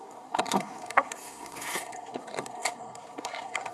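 Scattered knocks and clicks of gear on a small fishing boat's deck as a hooked snook is fought, with a short hiss of noise about two seconds in and a faint steady hum underneath.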